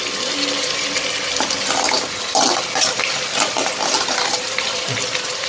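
Sliced onions frying in oil in an aluminium pressure cooker, a steady sizzle. Around the middle a steel spoon clicks and scrapes several times against a steel bowl as ginger-garlic paste is scooped out.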